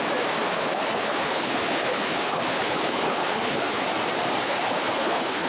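Fast mountain creek rushing over boulders and rocks: a steady wash of white water.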